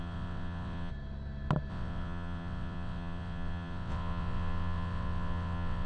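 Helicopter cabin noise in flight: a steady low rotor and engine rumble with a constant turbine whine. One sharp click about one and a half seconds in, and the noise gets slightly louder about four seconds in.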